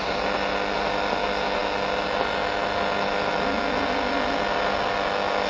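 AM medium-wave radio tuned between stations: steady static hiss with faint interference tones, one of them wavering about three and a half seconds in, as the tuner steps up the band.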